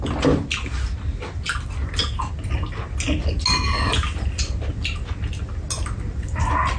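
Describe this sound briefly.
Metal spoons and chopsticks clinking and scraping against ceramic bowls while eating, in scattered light taps.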